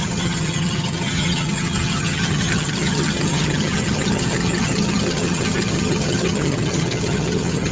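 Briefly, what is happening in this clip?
Chevrolet 6.2-litre LS3 V8 with an LS9 camshaft, marinised in a boat, running at a steady idle on its first run after the engine swap.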